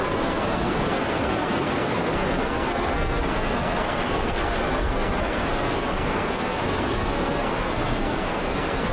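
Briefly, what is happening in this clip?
Steady wind rushing over the microphone.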